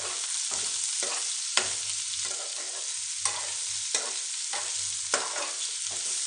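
Diced raw mango frying in hot oil in a nonstick frying pan: a steady sizzle, with a spatula stirring and scraping through the pieces in repeated strokes and a few sharp taps against the pan.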